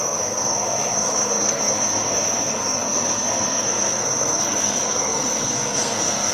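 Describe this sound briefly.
Insects trilling steadily at a high pitch, a fast, unbroken pulsing buzz.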